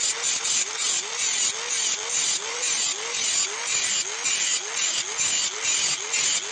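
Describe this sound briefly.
Angle grinder grinding a spring-steel blade blank, its motor pitch dipping over and over as the disc bites into the steel.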